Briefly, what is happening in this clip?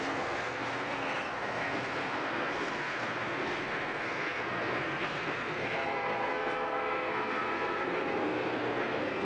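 Intermodal freight train's container wagons rolling past at speed: a steady, loud roar of wheels on rail.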